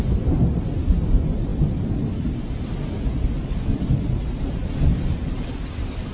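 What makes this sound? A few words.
rumble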